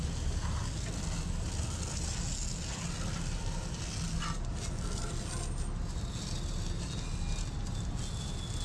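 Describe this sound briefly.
Hose spray nozzle jetting water onto a wet wooden deck: a steady hiss and splatter of spray rinsing the deck.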